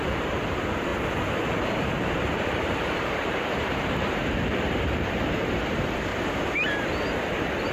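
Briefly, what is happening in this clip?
Ocean surf breaking and washing up the beach: a steady rush of waves with swells of low rumble.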